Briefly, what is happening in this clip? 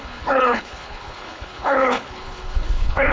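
A man's strained grunts of effort, one with each landmine-press rep.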